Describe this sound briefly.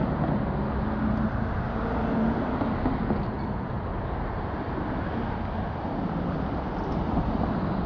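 City street traffic with motor vehicles passing.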